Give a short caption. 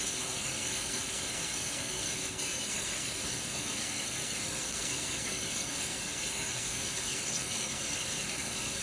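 Bathroom sink faucet running in a steady stream.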